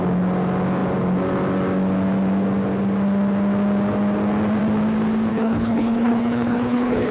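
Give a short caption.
Race car engine running hard at high revs, heard from inside its stripped, roll-caged cabin.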